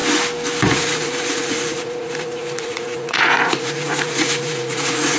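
A cloth drawstring helmet bag being handled on a wooden workbench, with the helmet inside it. There is a sharp knock about a second in and a louder one past three seconds, followed by fabric rustling as the drawstring is worked loose. A faint steady hum runs underneath.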